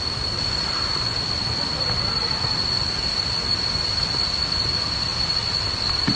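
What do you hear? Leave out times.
Steady rushing roar of the Kuang Si waterfall's cascading water.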